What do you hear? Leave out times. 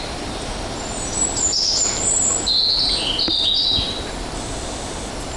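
Woodland birds singing on and off in short high chirps and phrases over a steady low background noise.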